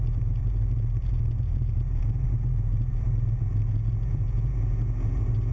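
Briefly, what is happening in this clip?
Big Bear Choppers V-twin chopper running steadily at road speed, heard from a camera mounted on the bike, with heavy wind rumble on the microphone.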